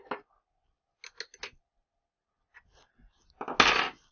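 Light clicks and taps of an edge-finder probe being fitted into a mini mill's spindle, with a quick run of them about a second in. Near the end there is a short, louder rustling scrape.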